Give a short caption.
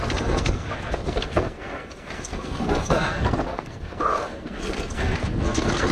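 Mountain bike ridden down a dirt trail: a continuous rush of tyres on dirt, with frequent short rattles and knocks as the bike runs over rocks and sticks.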